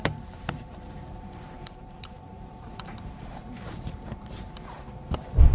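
Inside a JR 221-series electric train standing at a station platform: a steady low hum from the train with a few faint tones, scattered light clicks, and one heavy low thump near the end.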